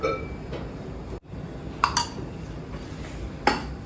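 A metal spoon clinking against a metal kadhai (Indian wok) as ghee is scraped off it into the pan, with two sharp clinks about two seconds in and near the end.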